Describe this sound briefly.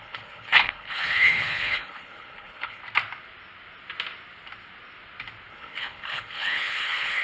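Cordless drill-driver backing Torx screws out of a chainsaw's pull-start cover: three short runs, each rising to a steady whine. Light clicks and taps of handling the tool and screws come between the runs.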